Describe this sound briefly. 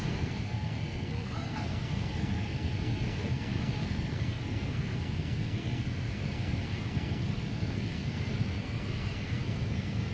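Steady cabin noise inside a Boeing 787 Dreamliner on its approach to land: a low, even rush of engines and airflow, with a faint steady high tone above it.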